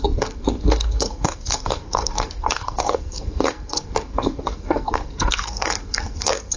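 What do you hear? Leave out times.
Close-miked crunching and chewing of a pink-coated ice cream bar, a dense run of crisp cracks as the coating breaks between the teeth.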